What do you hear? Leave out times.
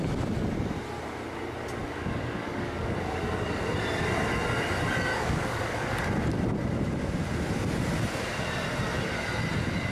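Amtrak passenger train's stainless-steel cars passing close by, wheels running on the rails with a continuous rush of noise that eases off slowly as the train draws away.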